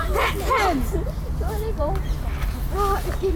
stereofeldaufnahmen im september 07 nachmittags
project: klang raum garten/ sound in public spaces - in & outdoor nearfield recordings